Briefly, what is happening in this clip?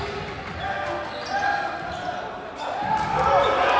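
Basketball bouncing on a hardwood gym floor under the murmur of a crowd of spectators in a large, echoing gym.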